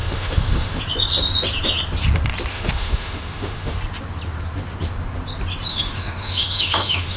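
Small birds chirping in two short spells, with the rustle of a picture book's pages being turned.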